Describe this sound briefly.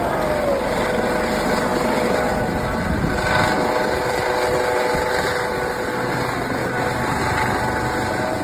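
A twin-engine helicopter with a fenestron tail lifts off and climbs away.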